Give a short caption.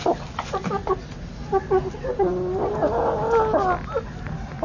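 Chickens clucking in quick runs of short notes while they peck food from a metal bowl, with a few sharp taps of beaks on the bowl.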